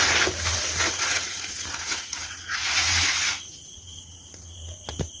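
Clear plastic wrapping on a punnet of button mushrooms crinkling and rustling as it is pulled off, for about three and a half seconds. Two light knocks follow near the end.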